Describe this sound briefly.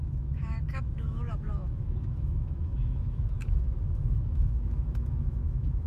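Inside a moving car: the steady low rumble of the engine and tyres on the road while driving slowly.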